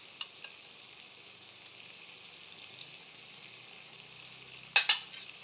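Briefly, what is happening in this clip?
Panang curry paste and coconut milk sizzling in a wok as it is stirred, with a steady frying hiss. A metal utensil clanks and scrapes against the pan at irregular moments.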